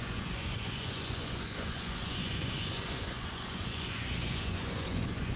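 Steady, loud rumbling noise with a hiss above it, with no distinct events.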